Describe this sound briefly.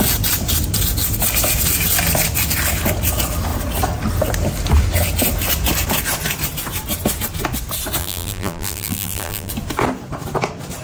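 Water splashing and sloshing in a shallow wash tray as a small part is swished and rubbed by hand.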